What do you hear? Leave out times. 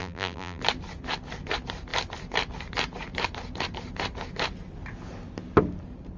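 Hand pepper mill grinding black peppercorns.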